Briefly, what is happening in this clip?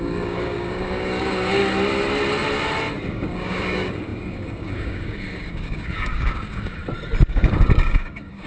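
Race-prepared Nissan Skyline GT-R R34's twin-turbo straight-six heard from inside the cabin: it revs up, eases off.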